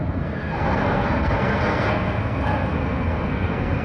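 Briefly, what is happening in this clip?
The movable dam's gate-hoist car runs along its rails on the bridge, a steady mechanical rumble and hum with scattered faint metallic squeaks and ticks.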